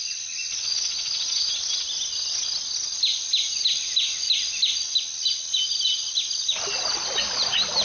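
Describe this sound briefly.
Layered nature ambience.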